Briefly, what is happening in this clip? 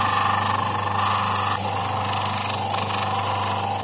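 Electric motor of a homemade grinder running steadily with a low hum and a steady whine.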